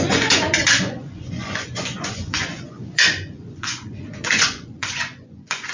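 Spoon scraping and knocking against plates while rice is served onto a plastic plate, in about a dozen short, irregular scrapes.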